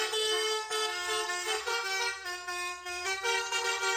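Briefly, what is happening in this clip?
Basuri telolet multi-tone bus horn played like a keyboard: a continuous tune of held and changing horn notes.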